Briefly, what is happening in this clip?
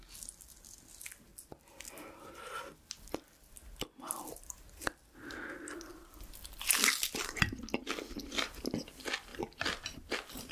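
Close-miked mukbang eating sounds: a bite into a grilled tomahawk chop and crunchy, wet chewing.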